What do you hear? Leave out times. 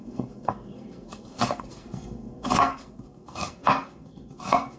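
Chef's knife rapidly chopping and mincing garlic on a wooden cutting board.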